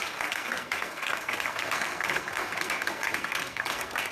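Audience applauding, many hands clapping together in a dense, irregular patter that eases off near the end.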